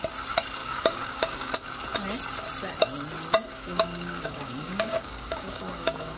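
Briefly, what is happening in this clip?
Shredded potato batter hitting hot oil in a nonstick frying pan.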